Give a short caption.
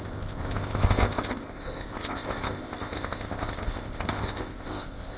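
Canyon Spectral full-suspension mountain bike riding down a dirt trail: tyres rolling and crunching over the dirt with a constant dense rattle of chain and frame over a low rumble.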